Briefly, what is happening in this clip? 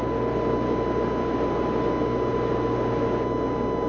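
Seagull calls.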